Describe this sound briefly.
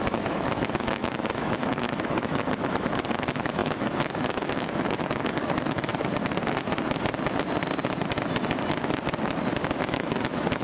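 Dense barrage of aerial fireworks: rapid bangs and crackling running together without a pause.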